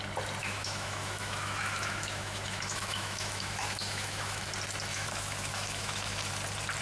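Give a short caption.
Batter-coated chicken pieces deep-frying in hot oil: a steady sizzle with many small crackles and pops.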